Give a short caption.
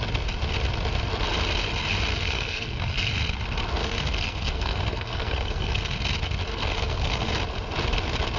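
Freefall wind rushing over a skydiver's camera microphone, a loud, steady rumble with a hiss on top.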